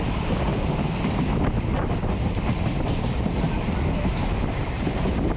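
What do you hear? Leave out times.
Running noise of an ICF-built EMU local train at speed, heard at an open window: a steady rumble of wheels on rails, with wind on the microphone.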